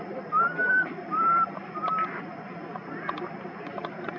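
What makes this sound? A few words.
monkey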